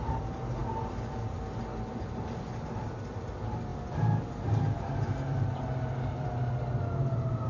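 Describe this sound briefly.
Electric rack-railway railcar running downhill, heard from the driver's cab.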